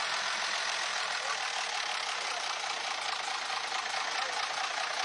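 Old FNM truck's diesel engine running steadily, heard from inside the cab.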